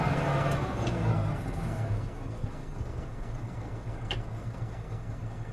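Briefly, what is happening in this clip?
Tractor engine running with a PTO-driven International 1490 haybine mower-conditioner, heard from inside the cab.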